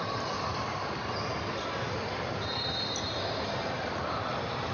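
A basketball bouncing on an indoor court amid a steady echoing gym din of voices, with a brief high squeak about three seconds in.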